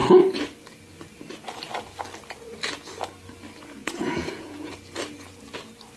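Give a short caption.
Close-up chewing and biting of a flaky Jamaican patty: soft wet mouth sounds and small crunchy clicks.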